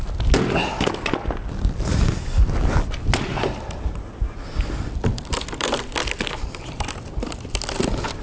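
An axe repeatedly chopping into a wooden log stump: a string of sharp, irregularly spaced strikes, with wood cracking and breaking.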